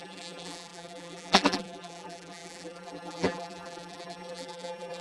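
Oxyacetylene torch flame hissing steadily as it heats a knife blade for silver soldering, with a quick cluster of sharp clicks about one and a half seconds in and one more click midway.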